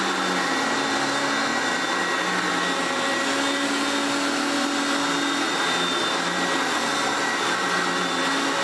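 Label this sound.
vacuum cleaner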